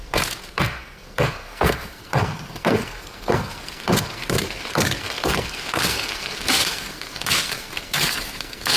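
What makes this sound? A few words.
wood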